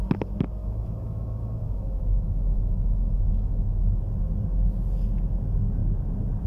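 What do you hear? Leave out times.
Low, steady rumble of a car driving, heard inside the cabin.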